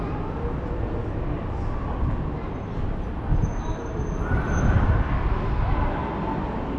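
Outdoor street ambience: a steady low rumble of traffic, swelling a little around the middle.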